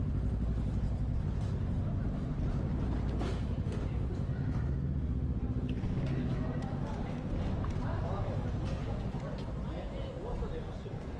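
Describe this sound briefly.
City street traffic at night: a steady low rumble of car and taxi engines passing close by, with indistinct voices of passers-by.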